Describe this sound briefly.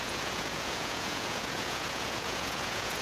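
Steady, even rain-like hiss.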